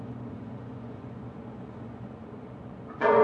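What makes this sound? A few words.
bell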